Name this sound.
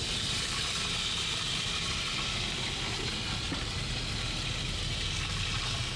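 traffic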